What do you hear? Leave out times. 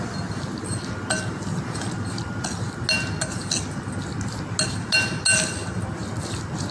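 A metal spoon clinks against a glass mixing bowl while it stirs a thick kiwi-and-almond filling.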